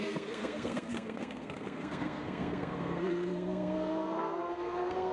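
Racing car engine running hard, its pitch dipping at first and then rising steadily through the second half as it accelerates.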